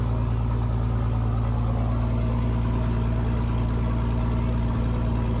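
Fishing boat's engine running loud and steady at an even speed.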